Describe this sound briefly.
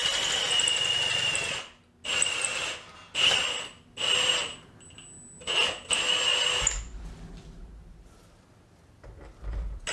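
Power drill with a half-inch bit boring out a stripped exhaust manifold bolt hole in an SR20DET's aluminium cylinder head, opening it up to be tapped M14×1.5 for a Keysert insert. The drill runs in short trigger bursts.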